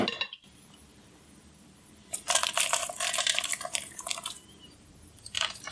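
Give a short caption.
Crumbly flour, brown-sugar and butter streusel being crumbled between fingers and sprinkled onto muffin batter and the metal muffin tin.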